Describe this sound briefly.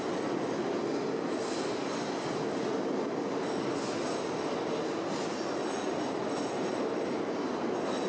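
R62A subway train leaving the station.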